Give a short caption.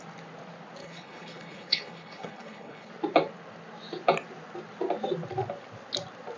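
Eating by hand: fingers squishing rice and curry against metal plates, and chewing.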